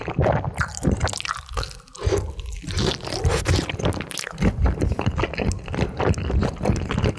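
Close-miked biting and chewing of a sauced rice-cake-and-sausage skewer (sotteok-sotteok), dense crunches and wet squishes, easing off briefly about one and a half seconds in before the chewing picks up again.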